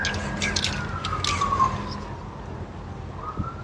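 A distant wailing siren: one steady tone that slowly falls in pitch over about two seconds and climbs back near the end. A run of sharp ticks sounds over the first two seconds.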